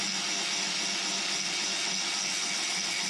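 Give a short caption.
Angle grinder grinding through the metal remains of a track rod end's nut, running steadily at full speed.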